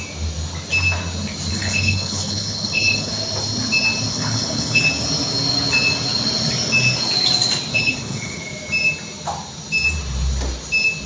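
Soaked dagaa being lifted and drained in a round wire-mesh skimmer: faint scrapes and light clinks of the skimmer against the basin. Under it, a faint high beep repeats about once a second.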